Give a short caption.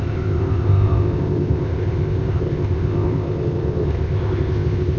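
Yamaha MT-03's 321 cc parallel-twin engine running through an SC-Project full exhaust while being ridden.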